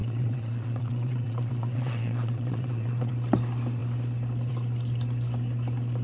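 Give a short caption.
Steady low hum with a few faint clicks now and then.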